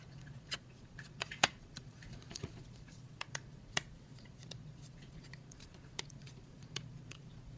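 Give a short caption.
Scattered small clicks and scratches of an iPod's metal back case being pressed and worked onto its front housing by hand.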